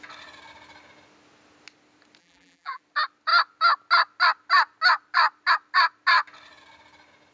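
A run of about a dozen evenly spaced turkey yelps, roughly three a second, starting about three seconds in and loudest in the middle of the run. Fainter calling comes just before and after it.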